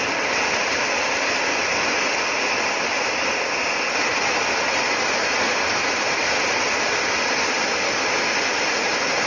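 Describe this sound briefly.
Steady wind rush over the microphone of a motorcycle riding at highway speed.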